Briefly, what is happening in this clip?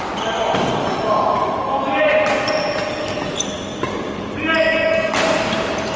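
A badminton rally on an indoor court: sharp racket strikes on the shuttlecock and short squeaks of sports shoes on the hall floor, with voices echoing in the large hall.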